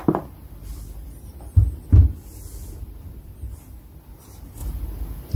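Cardboard OnePlus 8 Pro retail box being handled and set down on a carpeted floor: a few dull knocks and thumps. There are two at the start, a pair about two seconds in (the second one the loudest), and another pair near the end.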